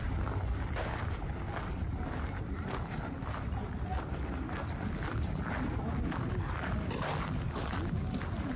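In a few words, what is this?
footsteps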